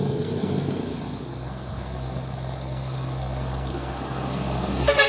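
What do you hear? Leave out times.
Trucks passing close on a road with their engines running and horns honking.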